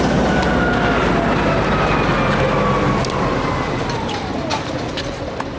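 A loud engine passing by, its pitch falling slowly and the noise fading as it moves away. Sharp tennis-ball strikes off racquets click over it, the loudest about three seconds in.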